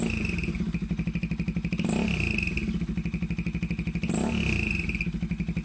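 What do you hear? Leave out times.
Kawasaki Rouser RS200 single-cylinder engine idling through a muffler fitted with a turbo whistle insert, giving a steady high whistle over the exhaust note.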